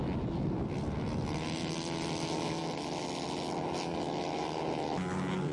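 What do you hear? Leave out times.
Several 150 cc racing kart engines running hard together, their pitch rising and falling as the karts accelerate and lift off through the corners, with several engine notes overlapping.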